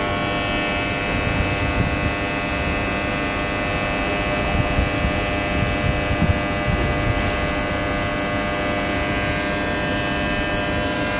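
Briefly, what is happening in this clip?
Steady electrical hum with several high, constant whining tones from a standing electric passenger train's onboard equipment.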